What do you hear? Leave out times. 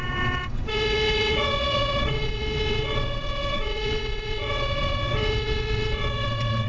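German ambulance two-tone siren (Martinshorn) sounding its alternating high–low call, heard from inside the vehicle's cab, with engine and road rumble beneath.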